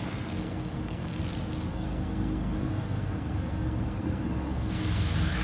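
Automatic car wash: the hiss of chemical spray on the car stops about a second in, leaving a low mechanical rumble from the wash equipment, and the spray hiss starts up again about five seconds in.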